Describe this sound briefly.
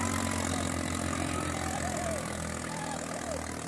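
Diesel tractor engine running at high revs under heavy load, its front end lifting.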